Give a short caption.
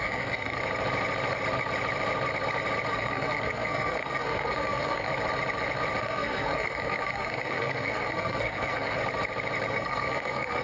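A 66/80cc Chinese two-stroke bicycle engine kit running steadily while the bicycle cruises along the road.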